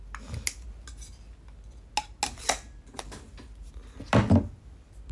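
Small hard objects clicking and clinking as they are handled and set down, with a louder clatter about four seconds in.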